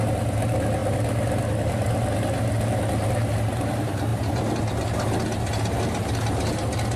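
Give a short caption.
A custom early-1950s Chevrolet pickup's exposed hot-rod engine idling steadily with a low, even rumble.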